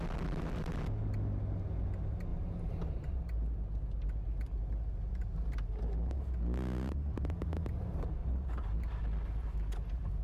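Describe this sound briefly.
1979 Ford Fairmont driving with loud road and wind rush, its engine pitch climbing slowly as it accelerates.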